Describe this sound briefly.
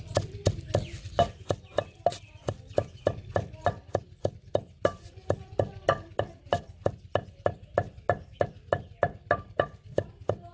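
Wooden pestle pounding dried red chillies and salt in a large stone mortar.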